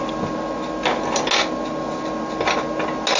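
Colored pencils being handled: several sharp clicks and clatters, about a second in and again near the end, as one pencil is put down and another picked up, between quieter scratching of pencil on paper.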